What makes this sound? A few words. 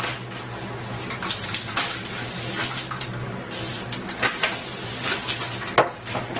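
spray paint can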